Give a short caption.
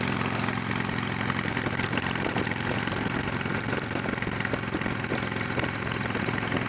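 Harley-Davidson Sportster 883 air-cooled V-twin running steadily at highway cruising speed, with wind rush on the helmet-camera microphone.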